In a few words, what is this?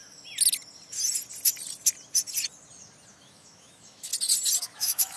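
small animal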